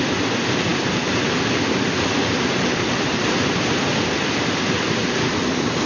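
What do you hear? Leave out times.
Muddy floodwater rushing over a rocky ledge in a cascade, a steady loud roar of water.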